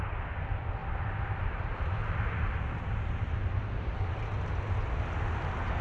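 Boeing 777 freighter's two GE90 turbofans running at high thrust on the runway: a steady, loud jet noise with a deep rumble under it and no let-up.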